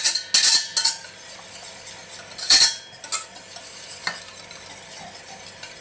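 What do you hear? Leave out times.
Hand whisk stirring thick cream cheese and egg yolk batter in a stainless steel bowl, its wires scraping and clinking against the metal.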